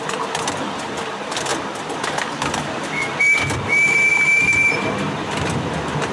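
Whistle of a 7.25-inch gauge miniature steam locomotive: a short toot about two and a half seconds in, then a longer blast of about a second. Under it, the train runs along with its wheels clicking on the rails.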